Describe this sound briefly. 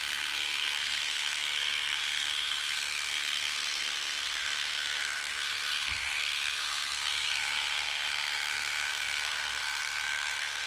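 Electric dog grooming clippers running steadily as they trim a dog's coat, a continuous motor hum and buzz whose pitch wavers slightly as the blade meets the fur.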